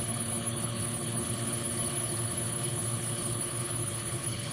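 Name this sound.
vacuum cleaner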